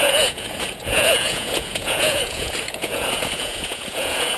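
Footsteps sloshing and splashing through shallow swamp floodwater and wet leaf litter, in an uneven walking rhythm.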